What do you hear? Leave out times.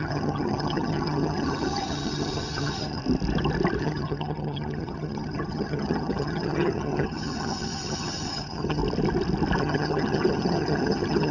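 A scuba diver breathing through a regulator underwater.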